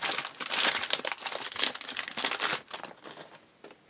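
A 2012 Topps Tribute baseball card pack's foil wrapper being torn open and crinkled by hand, a rapid crackle that fades out after about three seconds, followed by a few faint clicks.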